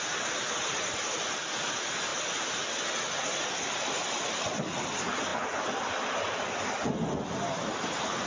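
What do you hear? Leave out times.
Torrential rain and floodwater rushing across concrete make a loud, steady noise of water, with wind on the microphone.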